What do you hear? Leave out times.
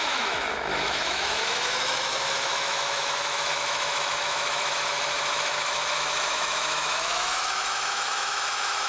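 Electric drill with a 3.5 mm twist bit boring through the scooter's metal handlebar tube, its motor whining steadily under load.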